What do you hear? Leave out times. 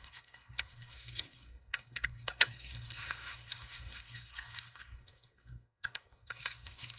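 Gloved hands working inside an opened MacBook Pro A1502: irregular bouts of rubbing and rustling, broken by small sharp clicks and taps from parts and connectors.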